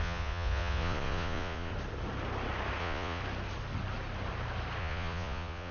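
Small sea waves washing and splashing over a rocky shore ledge, a steady rushing wash over a constant low rumble.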